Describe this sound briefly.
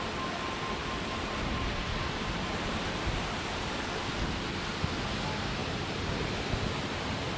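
Waterfall pouring and splashing close by: a steady, loud rushing of falling water and spray.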